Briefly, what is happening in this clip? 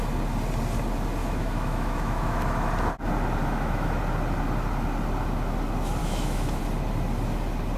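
Steady road-traffic noise.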